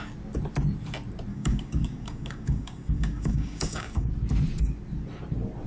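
Typing on a computer keyboard: irregular keystroke clicks, a few a second, as words are typed out.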